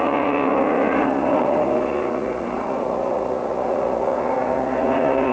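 Engine of a vintage racing car running under way along the track, its note louder about half a second in, dropping a little about one and a half seconds in, and swelling again near the end.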